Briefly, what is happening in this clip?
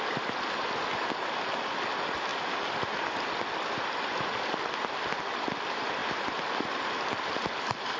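Steady rushing of a rising creek over rocks, mixed with rain falling, with fine scattered drop ticks throughout.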